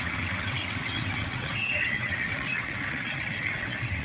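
Norfolk Southern double-stack intermodal freight train rolling past close by: steel wheels on rail with a steady low rumble, and a brief high squeal about one and a half seconds in.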